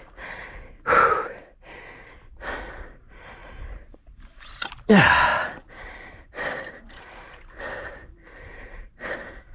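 A man breathing hard in quick, regular breaths, about two a second, out of breath from fighting a hooked fish on rod and reel. About five seconds in comes one louder breath with a falling voiced grunt.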